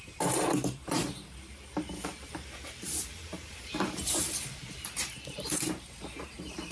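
Small still-kit parts handled on a workbench: a plastic bag rustles, then a sharp click about a second in as a part is set down. Lighter clicks and rustles follow as gaskets and copper bubble caps are laid out.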